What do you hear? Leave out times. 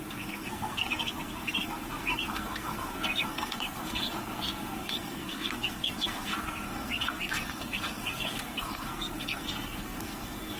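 Newly hatched ducklings peeping in an incubator's hatching tray, many short, high cheeps throughout, over the steady hum of the running incubator.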